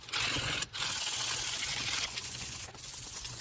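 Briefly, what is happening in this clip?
A hand file rasping across the brass end cap of a kukri handle.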